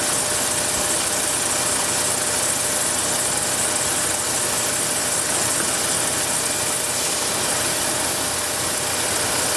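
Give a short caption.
2007 Jeep Grand Cherokee's 3.7-litre V6 idling with the hood open, with a steady hiss from around the plastic intake manifold. The hiss may be the normal noise that plastic intakes make rather than a vacuum leak.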